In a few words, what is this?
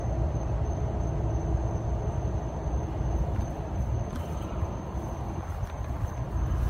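cricket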